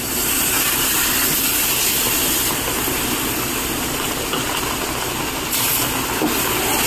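Milk hissing and sizzling as it hits a hot pan of ghee-roasted ragi flour, a steady hiss that swells about half a second in and holds. A few light taps in the second half.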